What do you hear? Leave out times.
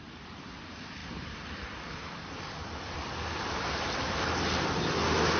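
Lockheed C-130 Hercules four-engine turboprop on landing approach.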